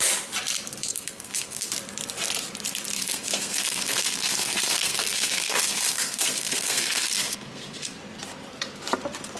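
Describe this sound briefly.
Plastic shrink-wrap crinkling and tearing as it is stripped off a Nissin Cup Noodle cup.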